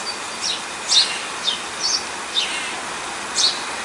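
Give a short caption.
Small songbirds chirping in the background.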